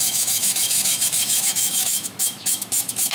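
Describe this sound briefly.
Rasping, scrubbing strokes of an abrasive on metal in several long bursts with short breaks. This is the sound of rust being worked off the scooter's underside.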